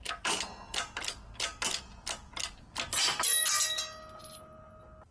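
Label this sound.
hammer and drift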